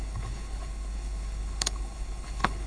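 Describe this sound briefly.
A handful of sharp computer mouse and keyboard clicks, spaced irregularly, as a command is copied, pasted into a terminal and run. A low steady hum sits underneath.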